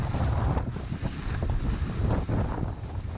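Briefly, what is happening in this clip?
Wind buffeting the action camera's microphone while a snowboard slides and carves over snow: a loud, steady rushing noise with a constant low rumble that swells and dips a little.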